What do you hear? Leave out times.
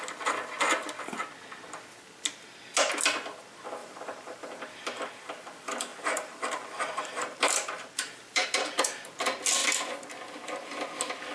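Socket ratchet wrench driving bolts into a housing flange on a lathe's cast-iron base, its pawl clicking on each back stroke.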